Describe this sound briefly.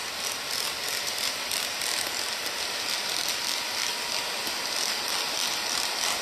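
HO scale model freight train rolling along its track.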